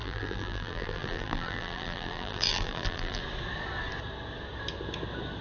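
Several sharp metallic clinks, the loudest about two and a half seconds in, over a steady rushing background noise.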